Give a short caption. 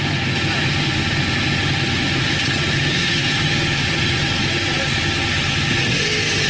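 Sport motorcycle engines idle in a group.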